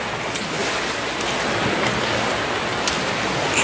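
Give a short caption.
Gentle Gulf of Mexico surf washing steadily on the beach, swelling slightly, with a few faint, short, high clicks now and then.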